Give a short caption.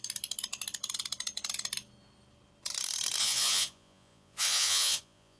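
Half-inch-drive 90-tooth Kobalt ratchet being worked.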